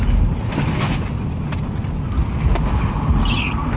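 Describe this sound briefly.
Rumble and buffeting inside a car as it slides off a wet highway and bounces across a rough, snow-patched field, with repeated knocks and rattles from the body.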